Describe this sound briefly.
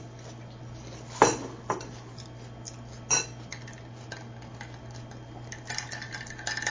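A fork clicks sharply against a ceramic bowl a few times.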